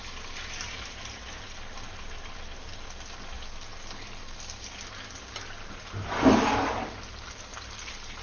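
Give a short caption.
Batter-coated cauliflower pieces deep-frying in hot oil in a pan: a steady bubbling sizzle as more pieces are slipped into the oil.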